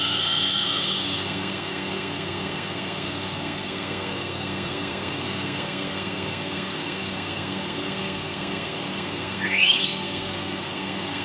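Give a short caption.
Techno HDS CNC router running, a steady mechanical hum.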